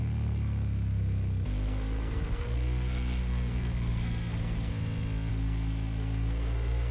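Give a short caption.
Ducati XDiavel S's 1262 cc Testastretta L-twin running through a Termignoni exhaust while riding. The engine note rises and falls in pitch several times as the bike accelerates and shifts gears.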